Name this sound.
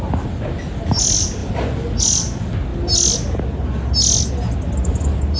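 baby bird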